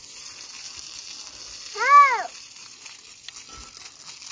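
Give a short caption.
A hose spraying water onto bare ground, a steady hiss.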